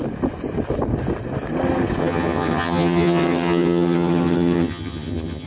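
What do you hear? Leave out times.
Ford Ranger prerunner truck driving past on a dirt track.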